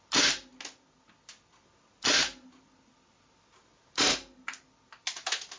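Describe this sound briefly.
Marushin AMT Automag gas blowback airsoft pistol firing single 8mm BBs through a chronograph.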